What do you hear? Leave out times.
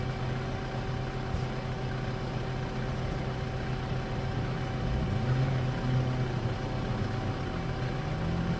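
Car transporter's hydraulics running with a steady hum.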